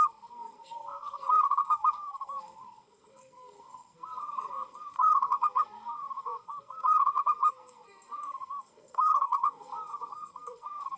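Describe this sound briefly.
Zebra dove (perkutut) cooing.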